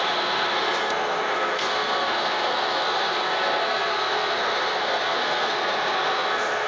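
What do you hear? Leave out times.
Gurutzpe Super BT 700 heavy-duty lathe running under power, giving a steady mechanical whir of gears and drives.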